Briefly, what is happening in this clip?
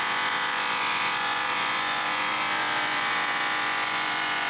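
Handheld electric polisher with a buffing pad running steadily against an aluminum fuel tank, a constant motor sound that holds its level throughout.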